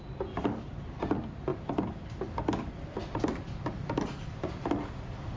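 Metal rod stirring thick lassi cream in an aluminium tray, knocking against the tray in quick, uneven strokes about two or three times a second.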